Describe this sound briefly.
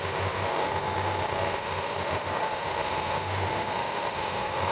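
Backpack brush cutter engine running at high revs, its pitch wavering up and down as the 41 cm metal blade swings through wet, swampy grass.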